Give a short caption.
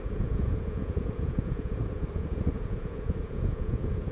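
Steady wind buffeting on the microphone over the running of a Honda Gold Wing 1800 motorcycle's flat-six engine and tyres cruising at highway speed.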